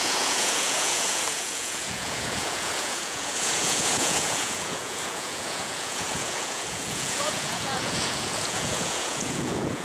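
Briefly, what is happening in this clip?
Wind buffeting the microphone over the wash of small sea waves.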